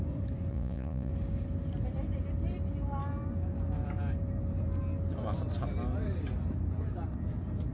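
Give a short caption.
Cabin noise inside a CRH380A high-speed train running at about 140 km/h: a steady low rumble from the wheels and track.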